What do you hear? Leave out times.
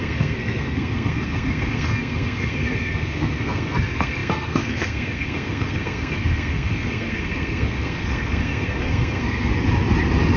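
Indian Railways passenger coaches rolling past, wheels clattering over rail joints under a steady high-pitched squeal.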